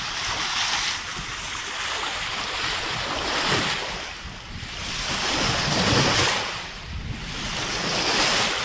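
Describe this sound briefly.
Wind and choppy sea rushing past a sailing yacht under way.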